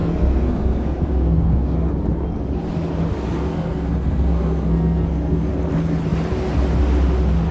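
Steady rushing of water and wind that swells and eases every few seconds, with a low droning hum underneath.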